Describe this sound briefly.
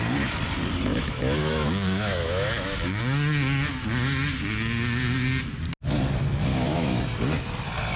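Dirt bike engines revving up and down as riders accelerate and shift along an enduro trail, the pitch rising and falling over and over.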